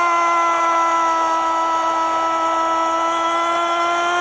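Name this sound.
commentator voice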